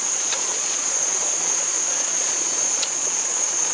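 Steady rushing of flowing stream water, with a continuous thin high-pitched whine over it and a couple of faint clicks.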